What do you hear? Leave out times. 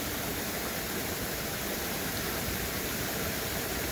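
Steady rush of a flowing stream.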